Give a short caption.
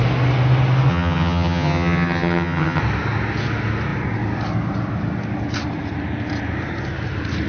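Road traffic: a car driving past.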